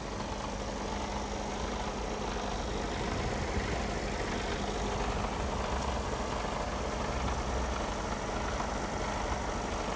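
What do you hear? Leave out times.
Mercedes-Benz Actros 2445 tractor unit's 12.8-litre straight-six diesel idling steadily.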